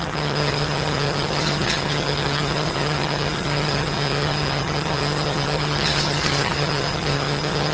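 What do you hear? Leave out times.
Steady low hum with an even hiss, the background noise of the recording.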